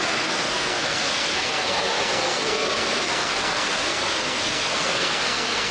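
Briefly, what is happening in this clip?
Steady, even hiss of background noise on an old camcorder recording, with a faint murmur of distant voices underneath.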